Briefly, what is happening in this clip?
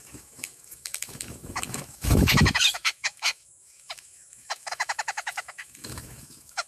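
Jungle babblers and common mynas pecking food off a concrete surface: scattered sharp taps, with several louder bursts close to the microphone.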